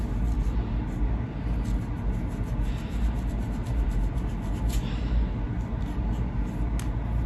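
Fine-tooth comb scratching along the scalp to lift dandruff flakes: soft scraping strokes over a steady low rumble.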